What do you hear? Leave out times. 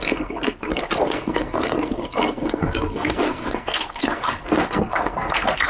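Close-miked eating sounds of two people chewing fried chicken and saucy food: wet chewing and lip smacking with an occasional crunch, a dense run of irregular clicks.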